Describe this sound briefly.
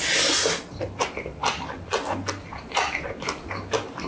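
Close-miked chewing of rice.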